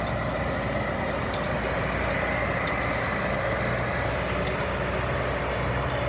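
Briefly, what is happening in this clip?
Massey Ferguson 7316 tractor's diesel engine working under load as it pulls a subsoiler 20 to 25 cm deep.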